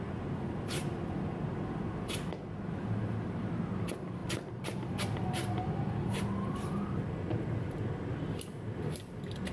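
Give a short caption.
A julienne peeler shredding a carrot into thin strips on a cutting board: irregular runs of short scraping strokes, with a steady low hum underneath.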